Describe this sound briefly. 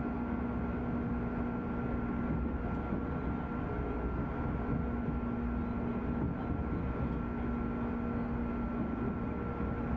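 Running sound of a JR 205 series 600 subseries electric motor car, fitted with externally fan-cooled traction motors, at a steady speed.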